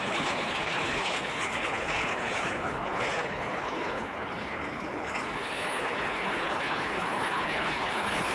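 Jet airliner engines running, a steady broad roar. A thin steady whine joins in about halfway through.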